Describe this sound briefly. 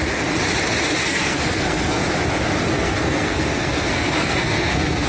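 Surf washing onto a beach, with wind buffeting the microphone.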